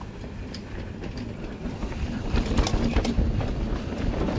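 Mountain bike rolling along a dirt trail: tyres rumbling over the ground and the bike rattling and clicking over bumps, with wind buffeting the microphone, getting louder about halfway through as it picks up speed.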